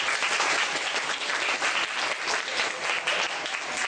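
A class of students applauding: many hands clapping at once in a dense, steady patter.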